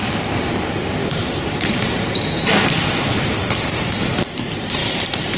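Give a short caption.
Basketball game play in a gym: the ball bounces on the court again and again with sharp knocks, and sneakers give short high squeaks over a hubbub of voices.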